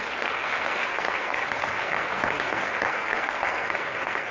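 Audience applauding: many hands clapping loudly and steadily.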